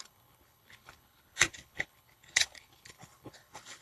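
Two sharp clicks about a second apart as a makeup item and its packaging are handled, with a few fainter ticks and soft rustling of packaging near the end.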